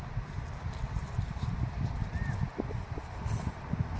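Wind buffeting the microphone: an uneven low rumble that swells and drops, with a faint short chirp about two and a half seconds in.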